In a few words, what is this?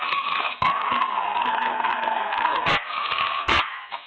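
dog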